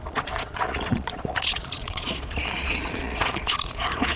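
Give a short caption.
Close-up eating sounds: Carbo Buldak stir-fried noodles slurped and chewed off chopsticks in a series of short slurps.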